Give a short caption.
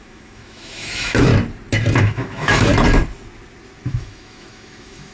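Knocks and rattles against a glass window fitted with burglar bars.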